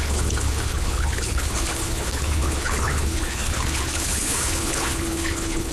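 A small trout creek running, heard as a steady soft rush of water over its rippled surface, with a low rumble underneath that eases off about four and a half seconds in.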